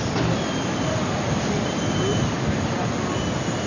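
Steady rush of breaking ocean surf, with faint distant voices of people in the water and a sharp click about half a second in.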